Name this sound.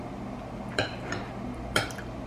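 fork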